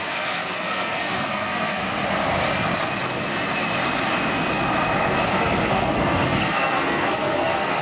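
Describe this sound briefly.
Airbus A320-111's twin CFM56 jet engines running at low taxi power.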